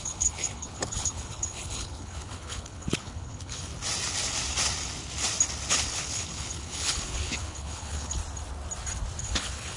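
Plastic dog-waste bag crinkling and rustling as a gloved hand scoops dog poop off the grass, loudest around the middle, with scattered sharp clicks and a steady low rumble underneath.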